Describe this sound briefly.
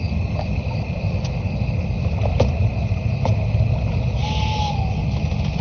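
Outdoor nature ambience: a steady high insect trill over a low rumble.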